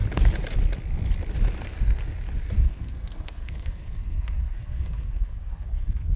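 Mountain bike rolling down a rough trail: a loud low rumble of wind buffeting the camera microphone, with frequent knocks and rattles from the bike over the ground.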